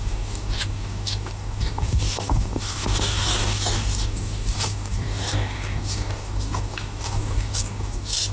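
Lynx kitten gnawing and biting, with scattered sharp clicks and rustling, busiest in the middle, over a steady low hum.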